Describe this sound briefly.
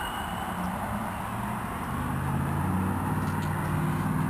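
Emergency vehicle siren wailing.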